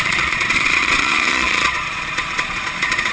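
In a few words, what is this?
dirt bike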